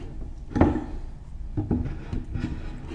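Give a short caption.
Handling knocks and rubbing as a metal in-drawer outlet box and its hinged arm are fed through a cutout in a wooden drawer back and set in place.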